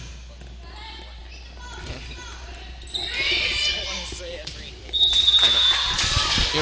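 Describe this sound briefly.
Volleyball in a gym.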